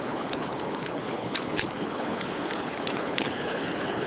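Steady rushing outdoor background noise with scattered light clicks and rattles of fishing tackle being handled.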